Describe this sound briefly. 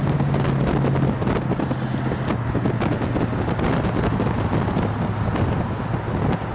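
Car engine running on the road, heard from an open-topped car with wind buffeting the microphone.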